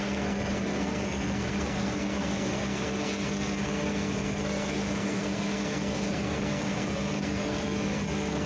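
Steady machine hum of room ventilation, with a few fixed low tones under a constant hiss. A brief knock comes right at the start.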